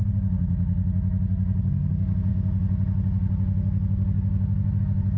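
An off-road vehicle's engine running steadily, with a fast even low pulse and a faint wavering whine above it.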